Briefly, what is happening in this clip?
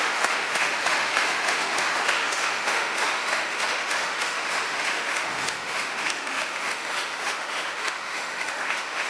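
Audience applauding, starting at once and holding steady.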